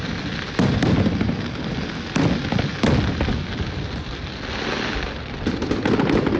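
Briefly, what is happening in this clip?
Aerial fireworks going off in a dense barrage: many sharp bangs of shell bursts in quick succession over a continuous crackle.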